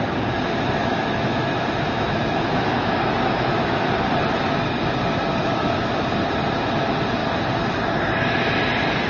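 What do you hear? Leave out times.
Steady jet aircraft noise on a flight line.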